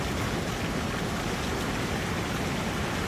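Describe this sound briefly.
Heavy rain falling steadily, an even, unbroken hiss of a tropical downpour on ground and standing water.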